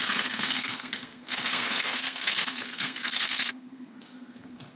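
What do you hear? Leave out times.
Plastic crispbread bag crinkling as it is handled, in three long bursts of crackling.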